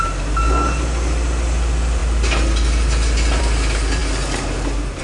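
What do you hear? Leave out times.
A car crusher's engine runs steadily.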